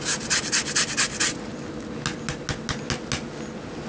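Lemon rind rubbed across a fine rasp grater to zest it, in quick scraping strokes for about a second and a half. Then, about two seconds in, six sharp light clicks in quick succession.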